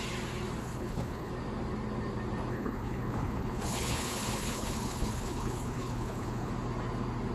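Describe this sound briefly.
Chiltern Railways diesel multiple unit idling at the platform.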